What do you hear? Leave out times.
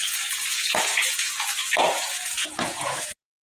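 Shami kebabs frying in oil in a pan.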